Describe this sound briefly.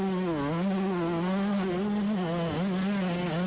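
Motocross bike engine heard from on board, revving up and dropping off again and again as the throttle is worked round the track.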